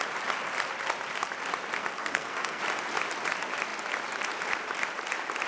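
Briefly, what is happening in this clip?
A large audience applauding steadily.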